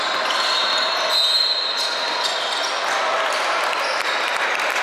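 Basketball bouncing on the court during a game, over a steady din of spectators' voices.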